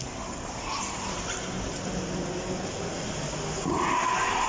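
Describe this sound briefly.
Linde E50 electric forklift driving and turning.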